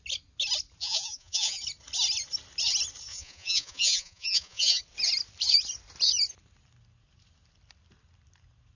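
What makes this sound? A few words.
leaves rustling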